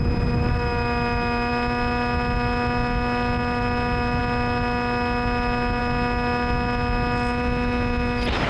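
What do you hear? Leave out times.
Electric motor and 10x6 folding propeller of an FX-61 Phantom flying wing running at steady cruise throttle, heard on board: a steady buzzing hum over wind rush, its pitch stepping slightly a few times.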